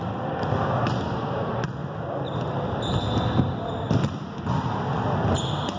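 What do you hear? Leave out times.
Volleyballs bouncing and thudding and sneakers squeaking on a hardwood gym floor, echoing around a large hall.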